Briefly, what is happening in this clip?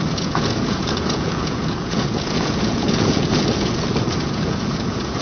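Steady road noise heard inside a car driving on an unpaved dirt road: a low rumble from the tyres and engine, with many small rattles and ticks from the rough surface.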